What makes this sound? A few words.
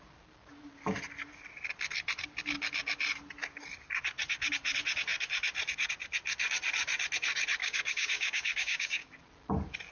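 rubbing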